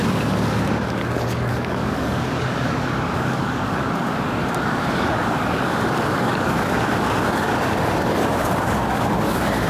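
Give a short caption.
Street traffic.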